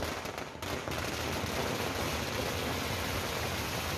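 A long string of firecrackers going off: a few separate cracks in the first second, then an unbroken rapid crackle.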